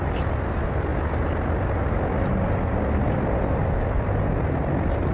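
Steady outdoor background noise: a low, even rumble with faint scattered ticks over it.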